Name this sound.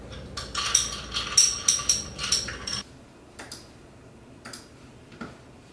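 glass straw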